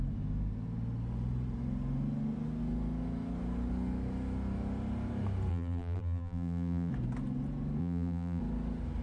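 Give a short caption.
Honda Acty truck's small three-cylinder engine, heard from inside the cab, pulling up through the gears. Its pitch climbs and drops back at each upshift.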